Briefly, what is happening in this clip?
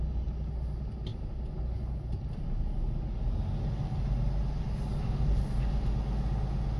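Heavy truck's diesel engine running steadily, a deep drone heard from inside the cab as the truck rolls slowly.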